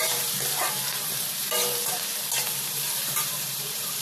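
Chopped onions, cashews and whole spices sizzling in oil and butter in a steel kadhai, stirred with a metal slotted spatula that scrapes and clinks against the pan about once a second.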